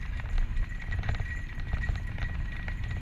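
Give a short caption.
A Santa Cruz Tallboy LTC mountain bike descending a dirt singletrack at speed: tyres rumbling and the bike rattling and clattering over the rough trail, with wind on the microphone. A faint steady high tone runs underneath, and two sharp clicks come in quick succession late on.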